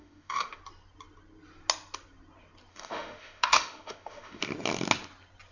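Clear plastic coin capsule holding a heavy one-kilo silver coin being turned and handled: short scraping rubs of hands on the plastic with a few sharp clicks, the loudest near the middle.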